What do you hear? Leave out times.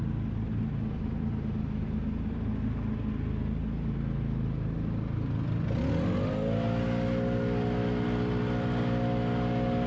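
Ride-on mower engine running steadily at low speed.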